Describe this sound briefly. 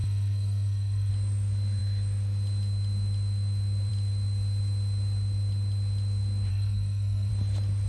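Steady low mains hum, a deep tone near 100 Hz, from old Soviet mains-powered bench equipment such as the S1-72 oscilloscope.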